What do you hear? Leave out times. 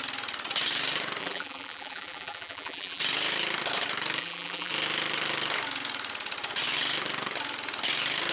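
Simplicity garden tractor engine running with its muffler removed, exhausting through a short open pipe: a loud, rapid popping exhaust note.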